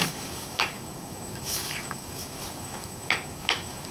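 Three sharp clicks: one just under a second in, then two about half a second apart near the end, after a brief rustle at the start.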